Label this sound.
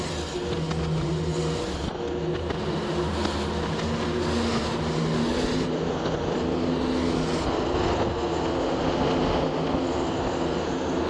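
skid steer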